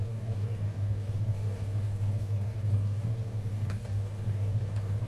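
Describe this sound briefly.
A steady low hum, with a few faint clinks of a metal slotted spatula against the pan as cooked chicken pieces are lifted out of the oil and masala.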